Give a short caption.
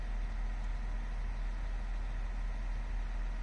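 A Siemens Desiro diesel multiple unit (DB class 642) draws into the platform and stops.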